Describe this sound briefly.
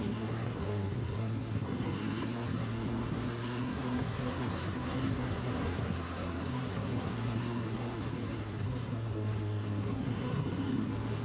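ATV engines running along a bumpy dirt trail.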